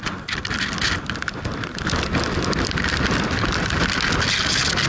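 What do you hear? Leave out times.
Storm rain and wind on the camera's microphone.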